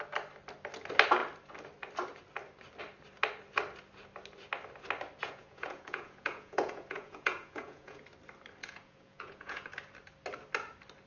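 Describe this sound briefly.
Small irregular clicks and light knocks from a screwdriver working a screw and plastic parts being handled, as the control board is taken out of an air conditioner's indoor unit, with a handful of louder knocks spread through.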